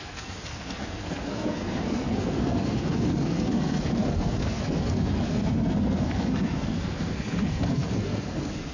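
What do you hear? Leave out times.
Thunder rumbling over steady rain.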